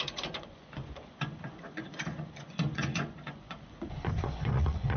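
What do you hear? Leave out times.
Irregular clinks, clicks and knocks of things being handled.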